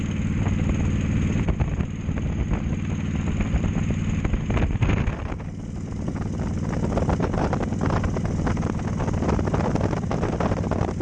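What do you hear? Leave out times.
Cruiser motorcycle engine running steadily at road speed, with wind rushing over the microphone.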